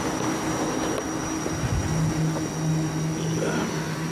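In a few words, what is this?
drone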